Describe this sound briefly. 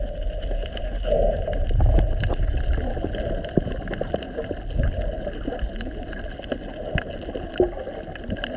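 Muffled underwater sound picked up by an action camera held below the surface: water sloshing and gurgling against the camera.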